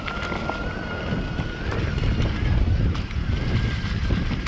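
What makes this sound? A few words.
e-bike motor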